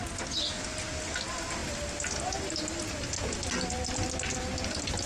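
Whole cumin seeds and bay leaves sizzling and crackling in hot oil in a steel kadai, many small pops over a steady hiss, with one sharp click about three and a half seconds in.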